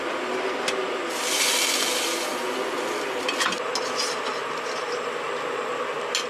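Blanched cured pork ribs being moved into a pressure cooker: a few sharp clinks against the pot over a steady kitchen hum, with a brief hiss about a second in.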